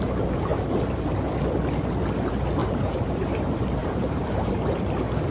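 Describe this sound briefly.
Water boiling: steady, continuous bubbling with no pauses.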